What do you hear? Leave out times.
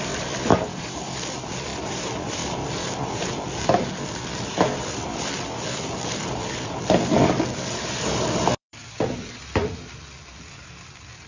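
Food sizzling loudly as it is stir-fried in a hot pan, with utensil clicks against the pan.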